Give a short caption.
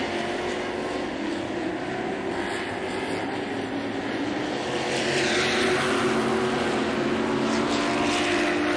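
A pack of Sportsman-class stock cars racing on a short oval, their engines running hard at high revs in a loud, steady drone.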